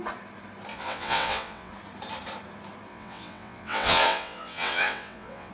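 Stainless steel bowls and tumblers clinking against each other and a wire dish rack as a toddler handles them: a few short bursts of clatter, the loudest about four seconds in.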